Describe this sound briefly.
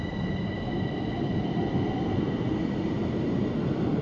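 Metro train pulling out of an underground station.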